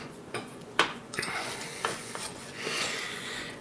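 A few faint, sharp clicks and light taps of small tools being handled and put down at a workbench after soldering, the loudest about a second in.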